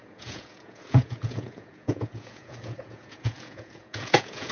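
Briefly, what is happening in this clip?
Plastic packaging being handled: cellophane wrap and plastic bags crinkling and rustling in irregular bursts, with a few sharper knocks as items and catalogues are moved and set down.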